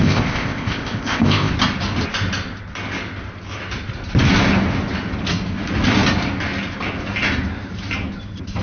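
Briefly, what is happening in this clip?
Scrap sheet steel (roofing sheets and guttering) clattering and banging, with a string of irregularly spaced sharp bangs that ring on, between stretches of rattling metal.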